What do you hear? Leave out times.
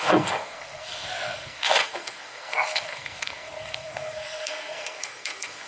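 A boat's detachable spoked wheel being taken off by its quick-release hub: two knocks as the wheel comes off the hull.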